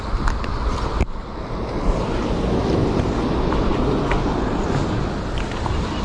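Wind buffeting the microphone in a steady low rumble, with sea surf washing against the rocky shore beneath it; a single knock about a second in.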